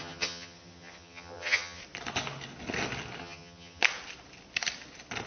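Oreo biscuit wafers, their cream scraped out, snapped into pieces by hand over a glass bowl: about seven crisp snaps at irregular intervals.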